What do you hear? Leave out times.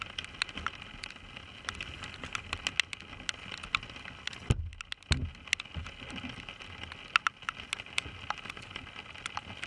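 Heavy rain falling on a kayak and its bow-mounted camera: a steady hiss full of sharp drop clicks, with scattered low thumps.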